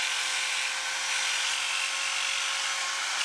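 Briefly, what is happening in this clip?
A handheld rotary tool fitted with a small sanding disc runs continuously as it grinds casting marks off a cast alloy motorcycle wheel spoke. There is a steady high motor whine over the hiss of the disc on the metal.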